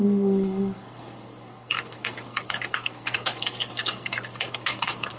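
Rapid keystrokes on a computer keyboard, a file name being deleted and retyped, starting about one and a half seconds in. Before that, a short steady low hum lasting under a second.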